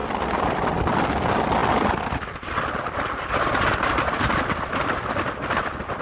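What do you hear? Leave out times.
Wind rushing past a moving car and buffeting the microphone.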